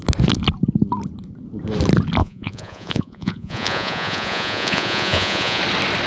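Sea water sloshing and gurgling, muffled, with scattered knocks for about four seconds, then a steady hiss of sea and wind.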